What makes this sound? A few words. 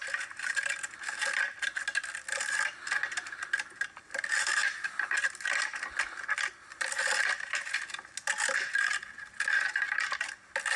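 antler raking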